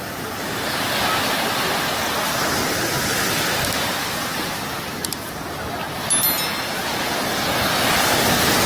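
Sea waves washing onto the beach, a rushing surf that swells and ebbs and is loudest near the end, with wind on the microphone. A few short ticks sound in the middle.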